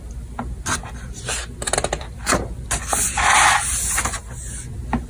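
A hardcover picture book's page being turned and smoothed flat by hand: quiet paper rustling with a few light taps, and a soft swish of a hand sliding over the paper about three and a half seconds in.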